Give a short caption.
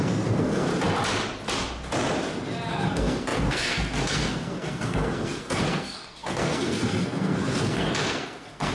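Skateboards in use: wheels rolling on a wooden mini ramp and on concrete, with repeated sharp knocks of boards popping and landing, and a board grinding a metal rail.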